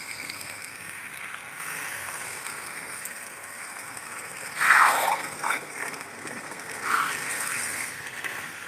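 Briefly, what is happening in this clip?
Water poured from a small bowl into a kadai of frying chicken and cabbage curry.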